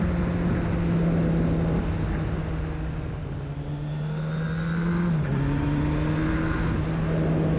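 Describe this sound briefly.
Suzuki Bandit 1200's air/oil-cooled inline-four engine running under way, with wind rushing past.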